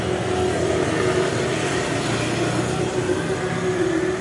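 Steady noise of a running vehicle engine.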